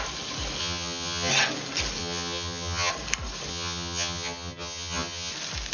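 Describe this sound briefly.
Chopped onion sizzling in hot oil in a frying pan as it is stirred and sautéed. Irregular scrapes and knocks of the stirring utensil against the pan run through the steady sizzle.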